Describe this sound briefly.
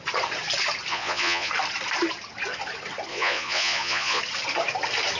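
An otter splashing and sloshing about in a shallow water-filled concrete trough, in irregular bursts.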